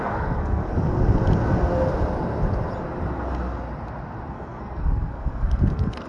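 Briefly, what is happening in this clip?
Road noise from a moving bicycle: wind rushing over the camera microphone and tyres on asphalt.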